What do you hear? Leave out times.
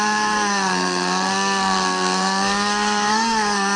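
Big two-stroke chainsaw running under load in the felling cut through a santol trunk, its engine note wavering slightly.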